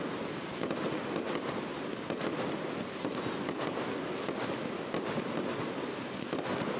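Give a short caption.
Fireworks display going off in a dense, continuous barrage: many overlapping bangs and crackles from bursting aerial shells and ground-fired comets, with no break.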